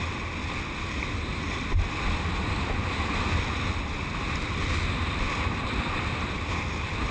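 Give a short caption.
Steady wind buffeting a kiteboarder's point-of-view camera microphone, with water rushing and hissing under the board as it rides across the chop. A couple of sharp knocks stand out.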